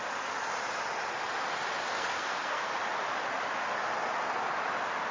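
Steady city road traffic: cars and taxis driving past on a wide multi-lane street, a constant even rush of tyres and engines.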